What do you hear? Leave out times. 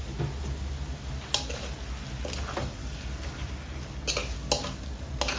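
Metal spoon stirring chicken pieces in a metal wok.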